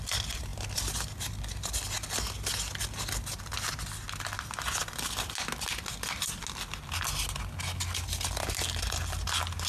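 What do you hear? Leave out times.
Origami paper crinkling and crackling under the fingers as thick pleated layers are pressed, pinched and a flap is tucked into a pocket. It comes as irregular crisp snaps and rustles.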